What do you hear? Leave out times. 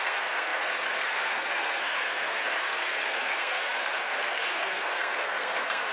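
A choir's last sung chord ends in the first moment.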